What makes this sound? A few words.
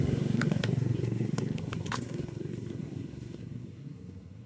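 motorcycle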